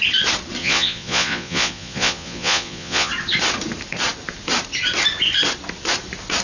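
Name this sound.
water mister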